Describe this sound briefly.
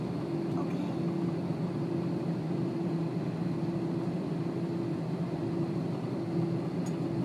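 Steady cabin noise of a jetliner taxiing.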